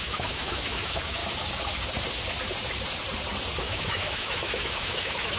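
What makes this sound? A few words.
stream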